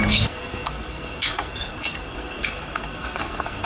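Light, irregular clicks and clinks of cutlery and plates at a table, a handful over a few seconds. A low outdoor rumble cuts off abruptly half a second in.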